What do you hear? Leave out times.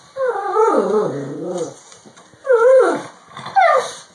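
Brindle pug puppy vocalising.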